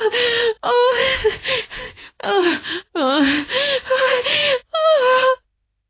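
A woman moaning and gasping, about eight short moans held on a high, mostly level pitch, voiced as the moaning of an orgy scene. The moans stop shortly before the end.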